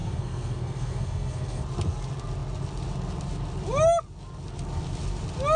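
Steady low rumble of road and engine noise inside a car driving on a highway. A person whoops "Woo!" loudly twice, about four seconds in and again near the end.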